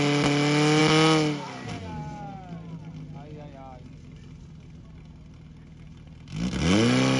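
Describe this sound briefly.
Portable fire pump's engine running hard at high revs.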